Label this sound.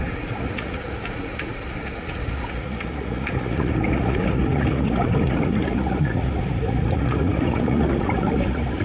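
underwater bubbles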